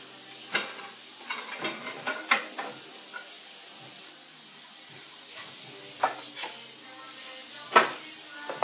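Food sizzling in a pan with a steady hiss, broken by a few sharp clatters of dishes and utensils, the loudest one near the end.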